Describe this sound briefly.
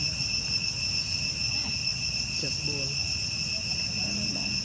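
Insects calling in a continuous high, even drone, with faint scattered low sounds underneath.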